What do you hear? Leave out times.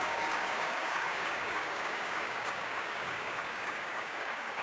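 Audience applauding steadily.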